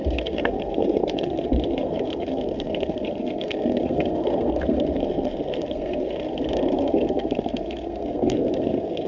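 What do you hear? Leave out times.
Underwater noise picked up by a hydrophone below a pier.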